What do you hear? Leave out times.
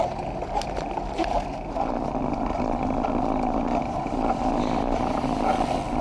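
Rolling bicycle noise picked up by a bike-mounted camera: a steady tyre-on-road rumble with scattered rattling clicks as the bike rides over cracked tarmac.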